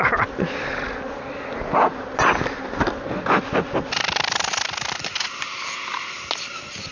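Agitated honey bees buzzing around the beekeeper, a defensive colony that has been stinging him, with a few sharp knocks and clicks about one and a half to three and a half seconds in and near the end.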